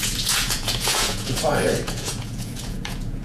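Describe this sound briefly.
Foil wrappers of Upper Deck hockey card packs crinkling and tearing as packs are opened and cards handled, in irregular bursts of crackles.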